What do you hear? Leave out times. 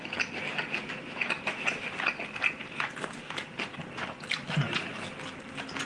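A person chewing a mouthful of sweet-sauced, boneless charcoal-grilled chicken: a steady run of moist smacking and clicking mouth sounds.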